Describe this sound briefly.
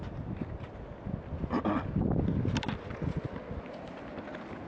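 Wind buffeting the microphone outdoors.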